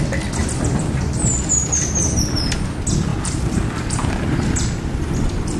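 Hummingbirds at a nectar feeder giving thin, high chips, with a quick descending run of squeaky notes about one and a half seconds in.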